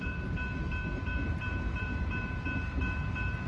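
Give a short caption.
Freight train of autorack cars rolling past a grade crossing: a steady low rumble of wheels on rail.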